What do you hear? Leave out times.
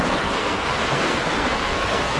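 River water rushing over shallow, choppy riffles.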